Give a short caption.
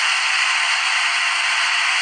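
Machining sound of a CNC lathe simulator as the virtual tool turns the workpiece in a G71 roughing cycle: a steady machine noise with a low hum under it.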